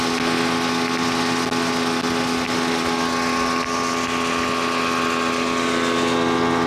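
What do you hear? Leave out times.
Gas-engine wood chipper (DK2 OPC506, Kohler single-cylinder engine) running steadily at full speed.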